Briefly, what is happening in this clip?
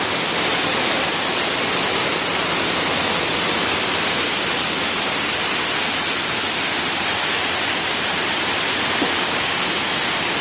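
Wastewater spilling over the rim of a circular clarifier tank and splashing into the concrete basin below: a steady rush of falling water.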